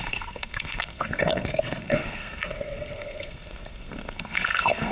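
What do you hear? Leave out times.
Underwater water sounds: irregular gurgling and bubbling swells, with scattered sharp clicks throughout.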